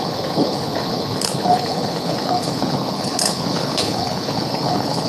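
Three sharp clicks of steel surgical instruments while sutures are tied, over a steady operating-room hum. Soft, short beeps repeat about every three-quarters of a second, typical of an anaesthesia monitor's pulse tone.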